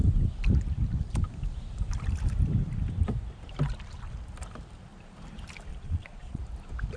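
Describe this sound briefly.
Canoe paddling on a river with wind gusting on the microphone, plus scattered small clicks from the paddle and water.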